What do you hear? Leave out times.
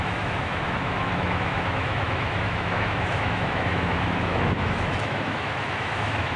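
Diesel locomotives of an approaching freight train, a GE B23-7 and an EMD GP9, running with a steady low engine drone that grows slightly louder as the train nears.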